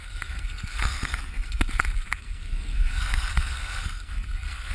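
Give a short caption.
Skis scraping and hissing over packed snow on a downhill run.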